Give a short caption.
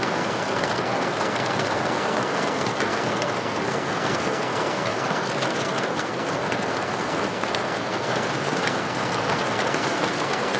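Steady rain on a tin roof, an even, dense patter.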